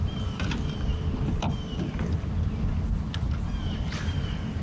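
Small sharp clicks and knocks of gear being handled in a kayak, four or five of them, the loudest about one and a half seconds in, over a steady low rumble. Short high chirps come and go.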